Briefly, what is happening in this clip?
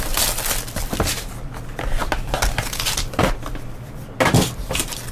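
Plastic and foil wrapping of a trading card pack crinkling and tearing as it is opened by hand, in irregular crackles.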